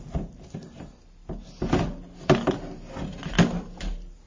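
Handling noise: a handful of irregular knocks and clatters as a submersible cellar pump, hanging on a rope with its garden hose, is guided down into a rainwater tank and bumps against the tank's plastic fittings.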